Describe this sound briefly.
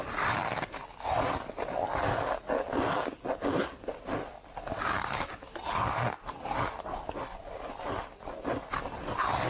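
Close-up biting and chewing of freezer frost: a dense run of squeaky, crunchy crunches.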